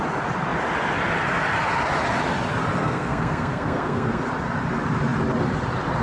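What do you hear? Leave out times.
Road traffic.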